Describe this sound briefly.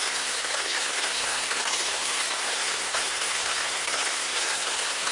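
Steady rain falling on a hard surface, with scattered louder drops ticking now and then.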